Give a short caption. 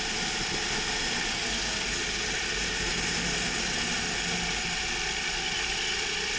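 Sodikart rental kart's engine running steadily at racing speed, with a constant mechanical rattle, heard through a camera mounted on the kart.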